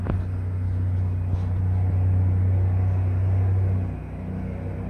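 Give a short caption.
A kitten purring close to the microphone: a low, steady rumble that swells and eases in slow waves.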